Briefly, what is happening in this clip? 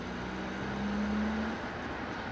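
A car driving along a road: steady tyre and road noise with the engine's hum.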